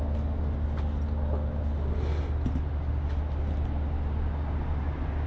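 Steady low rumble of background road traffic, with a few faint clicks.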